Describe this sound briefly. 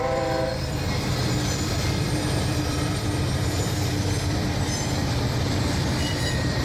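A diesel freight locomotive's multi-note air horn blows a brief blast.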